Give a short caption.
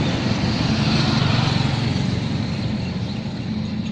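Motor vehicles passing on a paved road, each pass swelling and fading.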